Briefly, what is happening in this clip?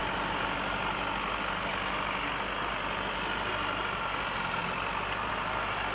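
Small crawler bulldozer's diesel engine running steadily as it pushes dirt.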